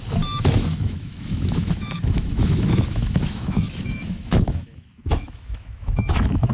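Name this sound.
drone motor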